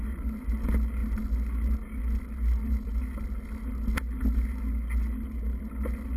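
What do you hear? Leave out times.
Continuous rumble and rattle of a camera travelling along a dirt forest trail, with a steady low hum and scattered clicks and knocks.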